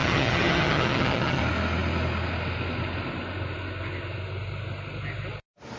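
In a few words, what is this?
truck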